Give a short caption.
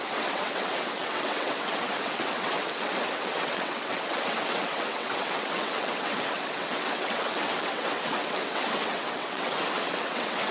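Small waterfall in a mountain river pouring over boulders into a pool: a steady, even rush of water.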